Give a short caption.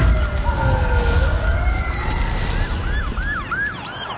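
Sirens wailing in the distance, their pitch sliding slowly down and back up.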